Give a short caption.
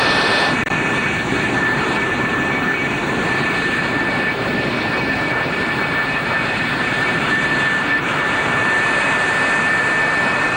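F-104 Starfighter J79 turbojets running on the ground: a steady jet rush with a thin, high, steady whine over it.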